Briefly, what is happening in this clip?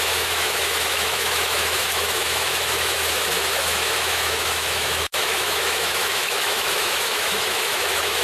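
Steady rush of river water flowing over a shallow riffle.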